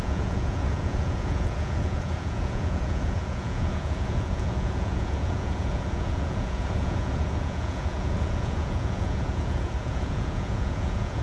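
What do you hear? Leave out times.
Steady low rumble of a truck's engine and tyres at highway speed, heard from inside the cab, with a faint steady whine over it.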